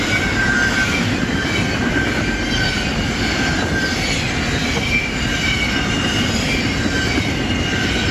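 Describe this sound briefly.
Double-stack intermodal freight cars rolling past at speed: a steady, loud rumble of wheels on rail, with high-pitched wheel squeal coming and going.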